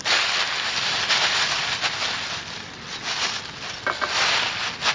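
Plastic bag crinkling and rustling in irregular bouts as it is handled.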